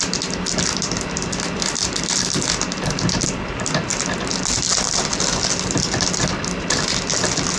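Light, irregular clicking and rustling of small plastic parts and packaging being handled by hand, over a faint steady low hum.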